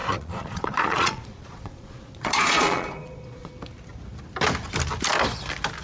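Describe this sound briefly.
Footsteps crunching on a thin layer of snow, in uneven steps.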